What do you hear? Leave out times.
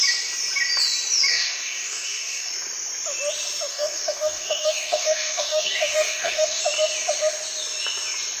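Rainforest ambience: many birds calling and chirping over a steady high insect buzz.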